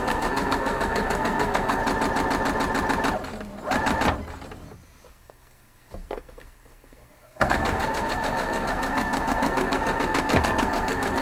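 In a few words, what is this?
sewing machine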